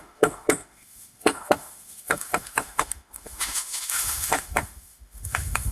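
Bolo knife tapping and chopping at a coconut palm trunk: about fifteen sharp, irregular wooden knocks in small clusters of two to four.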